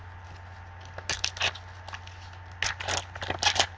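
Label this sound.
foil wrapper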